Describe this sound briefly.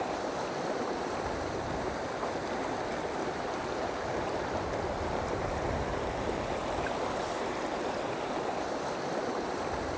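Steady rushing of a river flowing over and around rocks.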